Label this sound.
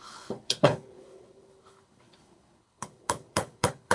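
tapping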